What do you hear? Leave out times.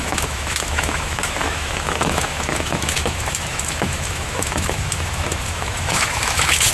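Irregular wet taps and slaps: tilapia flapping on wet mud and being picked up and dropped into a metal bowl full of fish.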